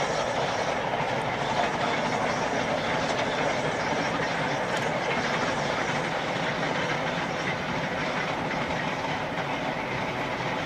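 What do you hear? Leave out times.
LNER K4 No. 61994 The Great Marquess, a three-cylinder steam locomotive, working a goods train of vans past. It runs steadily, with the running noise of the train's wheels on the rails.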